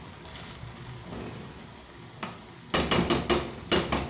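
A spoon clinking and scraping against a metal pot as cooked rice is stirred: a single click, then from about three seconds in a quick run of sharp clinks, about four or five a second. Under it, a faint steady sizzle of tuna patties frying in oil.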